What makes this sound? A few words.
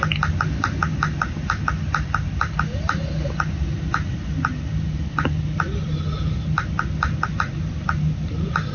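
remote control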